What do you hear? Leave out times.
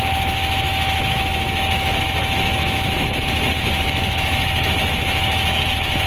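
Boat engine running steadily under way: a low hum with a thin steady whine above it, over the rush of water along the hull.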